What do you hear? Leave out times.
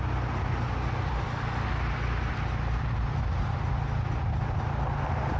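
Toyota Tacoma pickup driving, with wind and road noise rushing over the microphone on top of a low engine hum.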